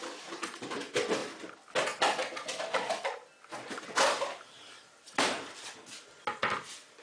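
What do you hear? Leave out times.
Bowls and dishes clattering and knocking as someone rummages in a lower kitchen cabinet for a bigger mixing bowl.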